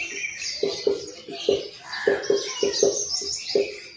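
Marker pen writing on a whiteboard: a run of short squeaks and scratchy strokes as each letter is drawn.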